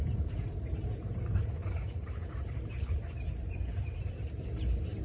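Low, uneven outdoor rumble, with faint short bird chirps above it.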